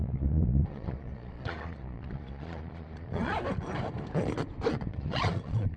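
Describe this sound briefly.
Canvas swag being zipped closed and packed: several quick rasping zip strokes with rustling heavy canvas.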